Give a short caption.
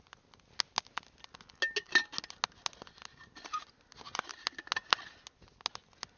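Wood campfire crackling with sharp pops, mixed with metal clinks as a cast kettle and its lid are handled.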